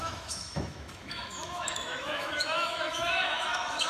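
A basketball bouncing on a hardwood gym floor, with a loud thud about 0.6 s in. Sneakers squeak and players' and onlookers' voices call out, echoing in the hall.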